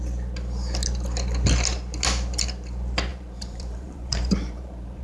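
Wooden coloured pencils clicking against one another as they are sorted through and one is picked out: an irregular run of sharp clicks, loudest about two seconds in. A steady low hum runs underneath.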